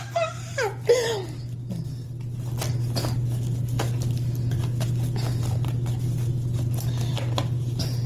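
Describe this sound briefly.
Tarot cards being shuffled by hand: a run of quick, soft papery clicks and slaps of card on card over a steady low hum.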